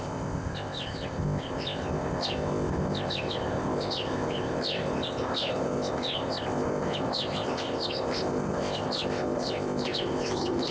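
Wild birds chirping: many short, high, downward-sweeping notes, a few each second, over a steady low rush of outdoor background noise.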